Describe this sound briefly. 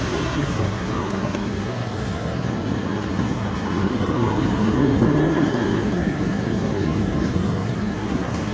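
Steady street traffic noise.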